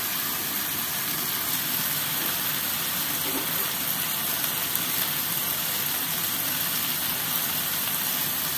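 Onion, tomato and ground chili sizzling steadily in a hot wok as they are stir-fried.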